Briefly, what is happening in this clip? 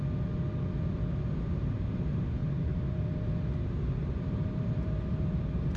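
Cabin noise inside an Embraer 175 jet airliner descending on approach: a steady low rumble of airflow and its GE CF34-8E turbofan engines.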